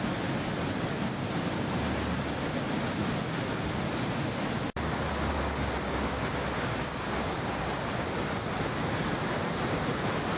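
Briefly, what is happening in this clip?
The Ergolz river in flood, its high water rushing with a steady, even noise.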